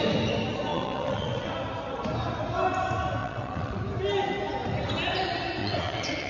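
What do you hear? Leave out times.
A basketball being dribbled on an indoor gym court, the bounces mixed with players' and onlookers' voices carrying around the hall.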